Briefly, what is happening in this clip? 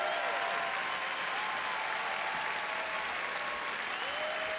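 Auditorium audience applauding, with cheering voices rising above the clapping.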